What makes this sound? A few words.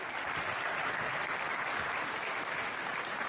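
audience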